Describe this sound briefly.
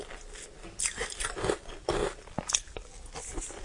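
Close-up crunching and chewing of a compacted green powder eaten off a spoon.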